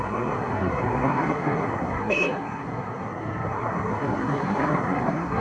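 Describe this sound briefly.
Bajaj Avenger motorcycle being ridden: steady engine and road noise throughout.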